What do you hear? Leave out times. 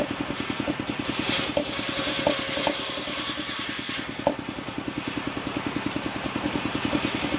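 Engine-driven circular saw bench cutting bayur timber.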